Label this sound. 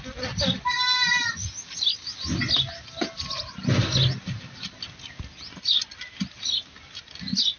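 goat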